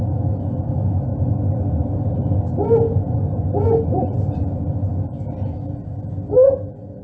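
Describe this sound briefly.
Cape eagle-owl hooting.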